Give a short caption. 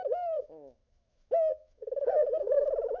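A run of animal calls.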